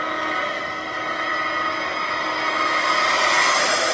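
A sustained, building drone from a film soundtrack, played through a laptop and picked up in the room, swelling louder toward the end.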